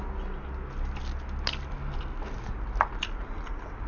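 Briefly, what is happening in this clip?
Close-miked chewing and biting as a man gnaws meat off pork rib bones, with many small wet clicks and smacks of the mouth.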